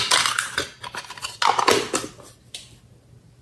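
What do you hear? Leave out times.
A card-backed blister package holding a nail polish bottle being opened by hand.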